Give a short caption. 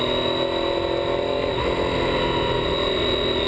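Triumph Street Triple 675 inline-three engine heard from on the bike at track speed, its pitch rising and falling with throttle through the corners.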